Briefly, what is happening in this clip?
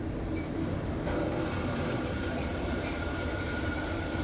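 Steady low mechanical rumble of a moving vehicle.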